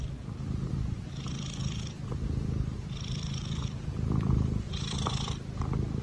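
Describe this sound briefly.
Domestic cat purring steadily and faintly while being scratched behind the ear and under the chin.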